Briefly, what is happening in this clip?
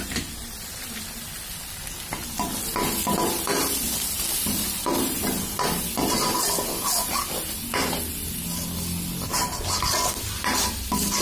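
Onion and ginger-garlic paste with masala powders frying in oil in a stainless steel pan, sizzling, while a spatula stirs and scrapes against the pan in quick, irregular strokes.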